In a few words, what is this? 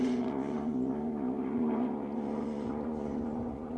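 pinpointer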